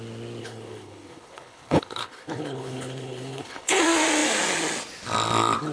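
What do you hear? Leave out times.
Domestic cat growling in long, low, drawn-out grunts, the sign of a nervous cat.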